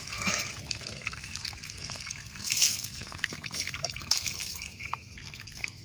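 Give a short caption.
Water poured from a plastic scoop over a horse's leg, splashing and dripping onto wet ground as the leg is rubbed by hand, with several louder splashes.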